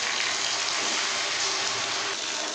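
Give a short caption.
Potatoes and vegetables in sauce sizzling in a non-stick frying pan just after a splash of water, the sizzle slowly dying down.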